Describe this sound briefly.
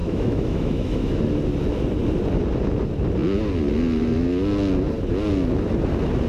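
2015 Yamaha YZ250F's 250 cc four-stroke single-cylinder engine, fitted with an FMF titanium exhaust system, revving up and dropping back again and again through a motocross lap. It is heard from a helmet-mounted camera.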